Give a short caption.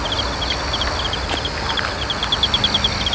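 Insects chirping faintly at night: a steady run of short, high chirps in quick clusters.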